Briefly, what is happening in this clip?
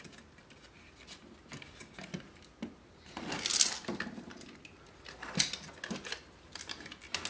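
A plastic radio housing being handled and turned over during disassembly: scattered plastic clicks, knocks and rattles.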